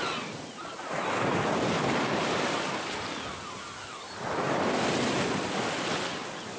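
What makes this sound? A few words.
ocean surf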